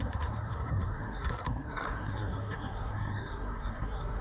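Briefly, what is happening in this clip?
Small birds chirping in quick, high calls over a steady low background hum.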